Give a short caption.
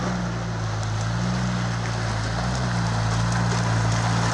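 UAZ-452 four-wheel-drive van's engine running at a steady low pitch while the van drives slowly through water and ice, growing steadily louder as it approaches.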